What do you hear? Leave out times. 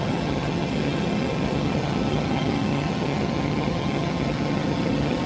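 Rail grinding machine on a road-rail truck running steadily.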